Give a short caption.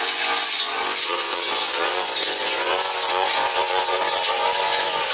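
Backpack brush cutter's small petrol engine running at high revs, its pitch repeatedly rising and falling as the blade sweeps through grass and small woody shrubs.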